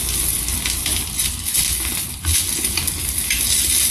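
Nopal cactus paddle sizzling in a little oil on a hot pan: a steady high hiss with scattered small crackles.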